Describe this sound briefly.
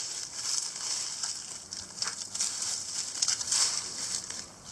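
Weeds and dry leaf litter crackling and rustling in irregular bursts as weeds are pulled from mulched ground and pressed down into a plastic five-gallon bucket.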